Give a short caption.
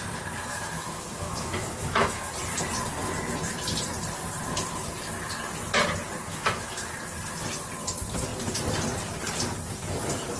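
Shower water running, a steady spray hiss, with a few sharp taps and splashes.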